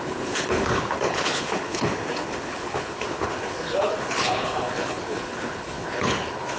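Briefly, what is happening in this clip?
Basketball dribbled on a concrete driveway.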